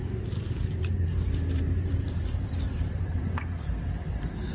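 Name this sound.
vehicle engine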